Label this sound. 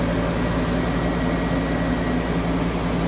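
truck engine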